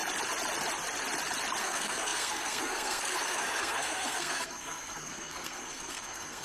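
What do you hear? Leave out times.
Shallow, rocky stream running steadily over stones, with a few brief soft knocks.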